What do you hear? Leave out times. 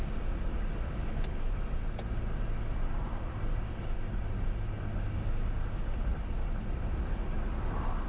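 Steady low rumble of a car's tyres and engine at highway speed, heard from inside the car.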